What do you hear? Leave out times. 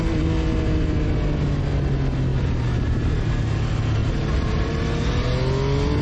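2022 Yamaha XSR900's inline three-cylinder engine through its stock exhaust, heard from a rear-mounted camera while riding. It fades in, runs at a steady pitch.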